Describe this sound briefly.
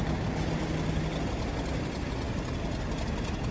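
Heritage diesel locomotive's engine running with a heavy low rumble.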